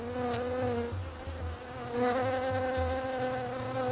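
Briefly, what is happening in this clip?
A buzzy, insect-like droning tone with a slight wobble, held in two long stretches with a short break between them.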